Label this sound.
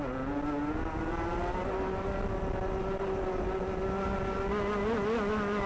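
kart engine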